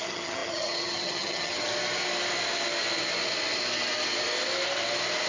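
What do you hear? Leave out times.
Blade Nano CP X micro RC helicopter's motor and rotor whine spooling up, holding a high whine whose pitch wavers as it flies.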